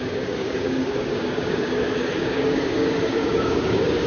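Go-karts running around an indoor track: a steady drone with a low, even hum and no changes in pitch.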